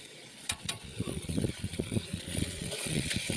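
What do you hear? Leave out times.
Chopped raw tomatoes frying in an aluminium pan over a wood fire, sizzling, while a steel spoon stirs them and scrapes and clinks against the pan.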